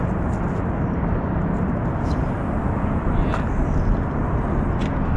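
Wind buffeting the camera microphone, a steady low rumble, with a few faint clicks.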